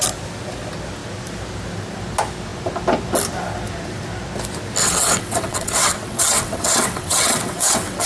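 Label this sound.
ratchet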